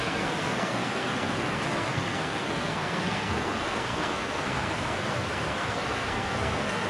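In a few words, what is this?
waterfall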